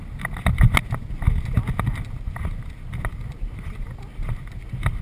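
A horse's hooves striking turf and its tack rattling and jingling as it moves off under saddle, with wind rumbling on a helmet camera. A cluster of louder knocks comes about a second in.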